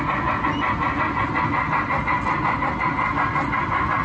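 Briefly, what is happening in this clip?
HO-scale model passenger train running along the track: a steady mechanical running sound with a fast, even pulsing that carries on as the cars pass.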